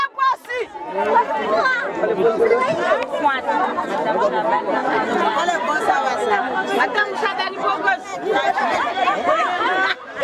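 Several voices talking loudly over one another: overlapping chatter with no single clear speaker.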